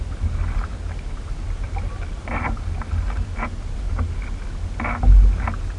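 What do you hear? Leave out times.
Kayak paddle strokes on calm water.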